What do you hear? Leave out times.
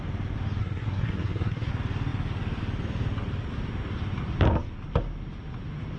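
Steady street traffic noise from passing motorbikes and cars.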